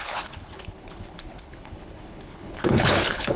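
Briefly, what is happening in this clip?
Wet sloshing and splashing of brine-soaked cabbage being lifted and scooped from a steel bowl into a plastic container, in a few short bursts.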